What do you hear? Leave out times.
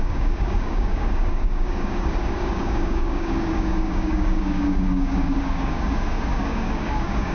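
Inside a Solaris Urbino 18 IV electric articulated bus on the move: steady road and running-gear rumble.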